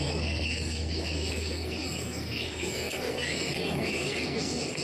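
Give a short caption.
A steady, high-pitched chorus of insects chirring, with a few faint clicks underneath.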